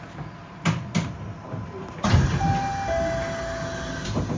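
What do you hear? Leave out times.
Knocks and clunks inside a suspended monorail car stopped at a station.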